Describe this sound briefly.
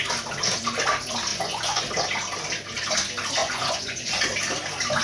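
Water running from a kitchen tap into the sink while hands and a plate are washed under it, with small knocks and clinks scattered throughout.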